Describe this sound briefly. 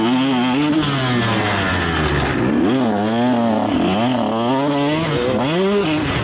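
KTM SX150 single-cylinder two-stroke motocross engine heard onboard under race riding.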